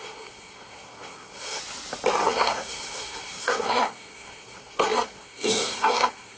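Eating soup: a spoon clinks against the bowl and each spoonful is slurped, about five times at intervals of roughly a second and a half, starting about one and a half seconds in.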